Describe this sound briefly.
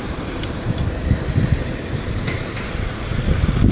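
Wind buffeting the microphone of a camera on a moving bicycle.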